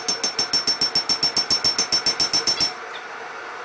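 A hammer rapidly striking a hot spring-steel knife blank on an anvil, about seven ringing blows a second, stopping about three seconds in.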